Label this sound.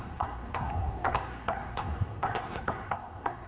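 table tennis ball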